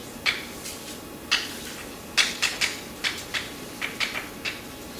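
Chalk writing on a blackboard: a run of short, irregular taps and scratches, about a dozen over a few seconds.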